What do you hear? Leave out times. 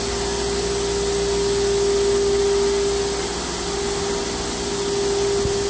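CNC router machinery running steadily: a constant hum with one held mid-pitched tone over an even rush of air.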